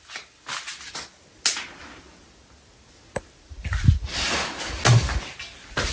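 Irregular rustling, scuffing and dull knocks of someone moving about close to the microphone, sparse at first with a sharp click about three and a half seconds in, then busier in the second half.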